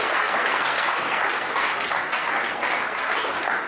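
Audience applauding, a dense steady clapping from a roomful of people.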